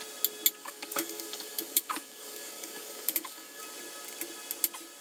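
Scattered metal clicks and clinks of a socket and breaker bar being fitted onto the crankshaft main bearing cap bolts of a bare engine block, over a faint steady hum.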